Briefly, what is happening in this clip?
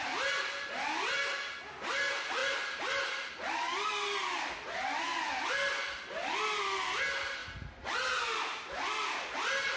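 Micro FPV quadcopter's motors and propellers whining in flight on broken propellers.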